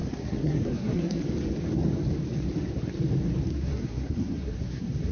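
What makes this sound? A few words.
thunder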